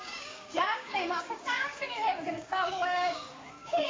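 Young children's high-pitched voices talking.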